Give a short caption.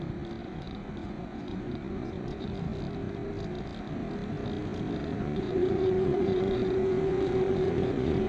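Rushing airflow over a camera mounted on a glider in flight.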